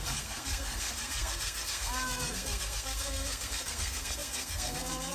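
Fireworks tower burning, its spinning spark wheels giving a steady, dense fizzing crackle over a low rumble.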